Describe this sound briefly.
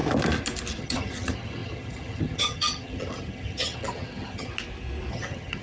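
Painting supplies being handled while paint is mixed: scattered light taps and clicks, such as a brush or tube against a palette.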